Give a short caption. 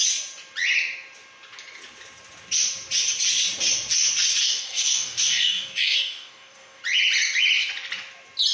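A flock of budgerigars chirping and chattering in irregular bursts.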